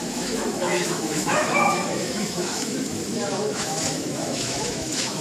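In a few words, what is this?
dog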